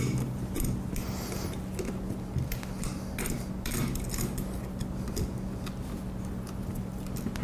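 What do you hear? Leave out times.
Small metallic clicks and clinks of a hex screwdriver turning and seating screws in the brackets of an aluminium extrusion chassis, coming in scattered clusters, over a faint steady low hum.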